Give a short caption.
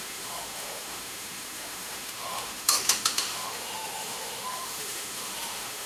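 Tomato and beef sauce sizzling and simmering in a small frying pan over a gas flame, with spaghetti just added. A few sharp clicks stand out over the steady sizzle.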